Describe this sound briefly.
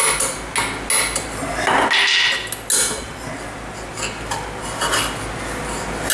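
Hammer striking a steel drift set against a wheel bearing in a motorcycle wheel hub, knocking the bearing out. Sharp metallic blows come in runs of several quick strikes with short pauses between them.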